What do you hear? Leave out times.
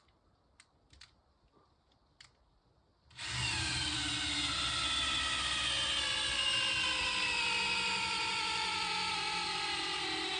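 Electric power drill boring into wood.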